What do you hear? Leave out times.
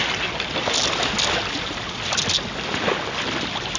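Mute swans fighting in the water: irregular splashing and wing beats churning the surface.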